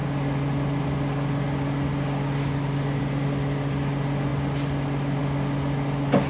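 Steady mechanical hum with a low drone, and one short click about six seconds in.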